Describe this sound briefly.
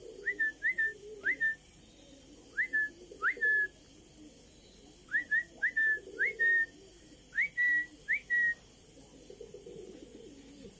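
Pigeon cooing again and again in low phrases.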